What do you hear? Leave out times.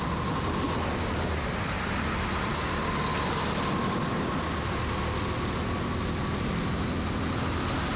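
Racing go-kart engine running hard, heard onboard. Its pitch climbs slowly along the straights and drops back into the corners.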